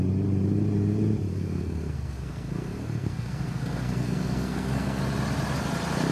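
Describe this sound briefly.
A GAZ-66 army truck's engine passes close by, loud and falling in pitch as it goes past.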